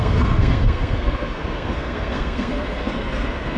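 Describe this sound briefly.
Passenger train pulling away, its rumble and wheel clatter on the rails fading steadily as it recedes.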